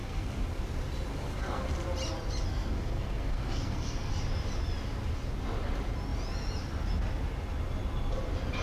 "Friday afternoon June 5th with less laughing students and wind in the time of COVID19" Soundscape
Chapter XCVIII of Ascolto il tuo cuore, città. I listen to your heart, city
Friday June 5th 2020. Fixed position on an internal terrace at San Salvario district Turin, eighty-seven days after (but day thirty-three of Phase II and day twanty of Phase IIB and day fourteen of Phase IIC) of emergency disposition due to the epidemic of COVID19.
Start at 3:43 p.m. end at 4:09 p.m. duration of recording 25’46”
Torino, Piemonte, Italia, June 2020